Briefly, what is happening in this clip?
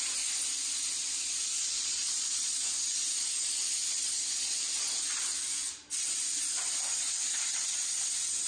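Compressed air hissing steadily from a handheld air gun at a powder-coating booth.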